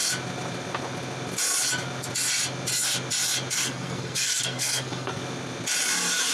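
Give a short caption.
A bench-mounted power saw with a thin vertical blade runs with a steady low hum.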